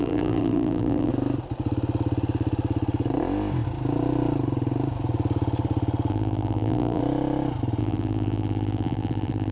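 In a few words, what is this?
dirt bike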